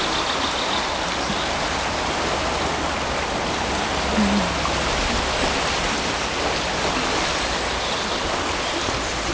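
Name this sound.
stream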